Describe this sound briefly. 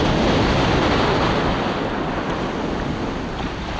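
Ocean surf.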